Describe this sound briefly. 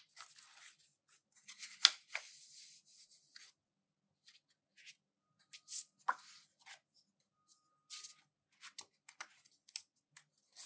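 Glossy pages of a thick photo book being turned by hand: faint paper rustles and slides in several short bursts.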